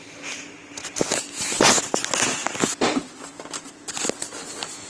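Handling noise from the recording device being touched and adjusted: a run of sharp clicks, taps and rustles, loudest about one and a half seconds in, then fewer and softer.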